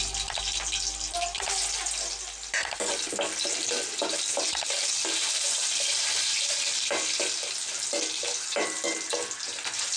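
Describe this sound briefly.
Garlic and sliced onions sizzling in hot oil in a large metal wok, stirred with a ladle that scrapes and knocks irregularly against the pan.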